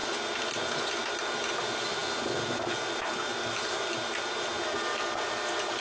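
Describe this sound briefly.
Workshop handling sounds: scattered clicks, taps and knocks of wood and small hinge hardware as a pine cabinet door is fitted and its hinge screws are turned by hand.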